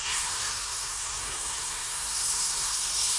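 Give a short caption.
A cappella choir making soft, airy hissing sounds that swell and fade.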